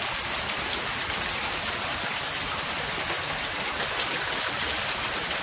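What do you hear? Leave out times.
Soft rain falling on a zinc sheet-metal roof: a steady hiss of rain with many individual drops ticking on the metal.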